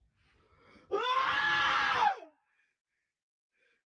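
A single loud human scream, about a second and a half long, starting about a second in and falling away in pitch as it ends.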